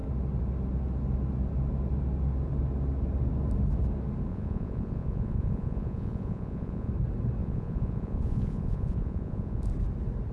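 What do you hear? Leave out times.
Car moving off and driving through city traffic, heard from inside the cabin: a steady low engine and road rumble.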